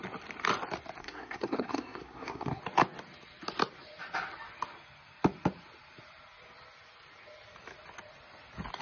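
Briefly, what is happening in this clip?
Hands cutting and tearing open a parcel's packaging by hand.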